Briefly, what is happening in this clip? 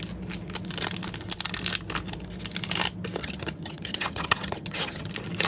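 Foil trading-card pack wrapper crinkling and tearing in irregular crackles as the pack is torn open and handled.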